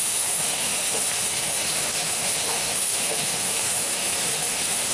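A thick curry of chicken gizzards, liver and potatoes sizzling steadily in a non-stick wok, with a few faint scrapes as a silicone spatula stirs it.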